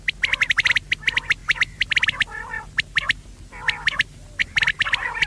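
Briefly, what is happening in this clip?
Loud game-bird calls in rapid, unbroken succession: a call recording played to lure birds in by day.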